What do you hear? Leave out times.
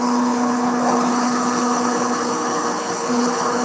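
Haas VF4 CNC mill cutting 304 stainless steel under flood coolant.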